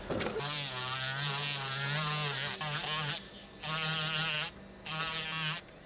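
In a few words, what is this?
rotary tool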